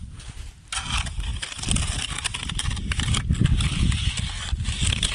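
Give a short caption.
Flat shovel blade scraping and patting over wet concrete, smoothing the top of a round concrete footing.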